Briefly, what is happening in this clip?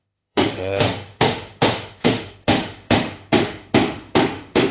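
Hammer blows. Two quick strikes.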